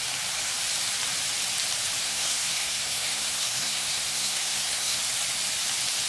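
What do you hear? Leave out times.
Diced onions and carrots sizzling steadily in hot oil in a non-stick frying pan, with a few light scrapes and taps of a spatula as the vegetables are stirred.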